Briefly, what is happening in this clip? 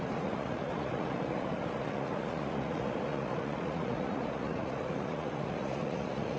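Steady mechanical drone with a constant mid-pitched hum running through it, unchanging throughout.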